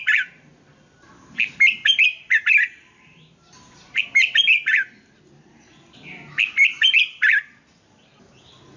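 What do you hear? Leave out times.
Red-whiskered bulbul singing.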